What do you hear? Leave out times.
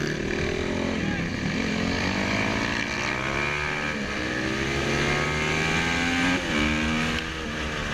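Supermoto motorcycles racing, their single-cylinder engines revving up and falling away again and again as the riders shift, brake and accelerate through the corners.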